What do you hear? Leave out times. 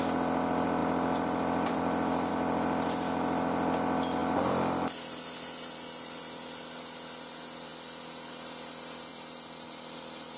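Parkside PPSK40A1 plasma cutter cutting 0.8 mm steel sheet: the arc and its air jet make a loud, steady hiss.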